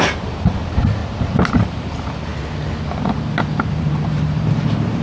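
A few sharp clicks and knocks of equipment being handled, the loudest about one and a half seconds in and two more near the end, while a low steady hum sets in about halfway and slowly grows louder.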